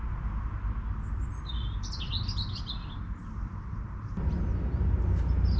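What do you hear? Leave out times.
Outdoor ambience.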